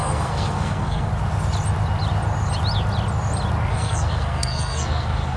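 Small birds chirping again and again, short high calls scattered throughout, over a steady low hum.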